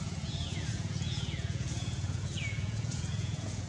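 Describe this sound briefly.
Outdoor treetop ambience.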